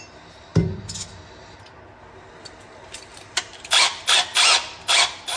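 Shop tool work on steel plate: a single knock about a second in, then several short scraping strokes, and a brief whir of a power drill near the end.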